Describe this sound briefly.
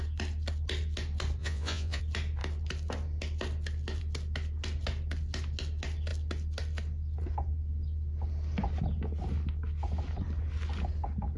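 Hands squeezing a ball of damp, water-crumbled powder.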